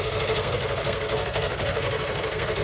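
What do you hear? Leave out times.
The small gasoline engine of a homemade generator runs steadily under load, turning an induction motor used as the alternator. The load is a 1 kW heater and a 100 W lamp.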